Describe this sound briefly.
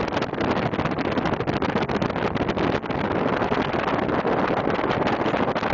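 Strong wind buffeting a camcorder microphone: a loud, continuous rushing noise that flutters rapidly in level.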